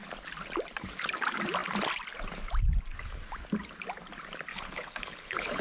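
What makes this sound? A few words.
kayak paddle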